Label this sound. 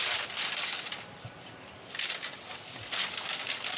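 paintbrush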